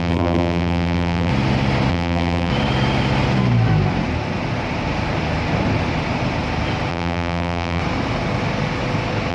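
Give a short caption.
Vehicle engines running in a ferry's enclosed car deck, a steady rumble.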